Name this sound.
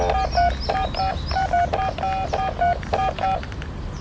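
telephone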